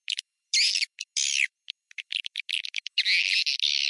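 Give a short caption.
Swiftlet call lure recording (suara panggil walet): rapid trains of high, clicking and chirping swiftlet calls.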